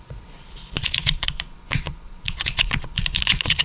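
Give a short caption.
Typing on a TGR x Monokei Tomo custom mechanical keyboard: top-mount aluminium plate, lubed linear frankenswitches (NK Cream stems, Cherry housing tops, Gateron Oil King bottom housings) and a vintage Cherry MX Black on the spacebar.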